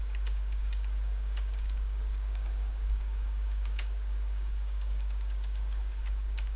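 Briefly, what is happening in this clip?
Typing on a computer keyboard: irregular runs of key clicks with short pauses, over a steady low hum.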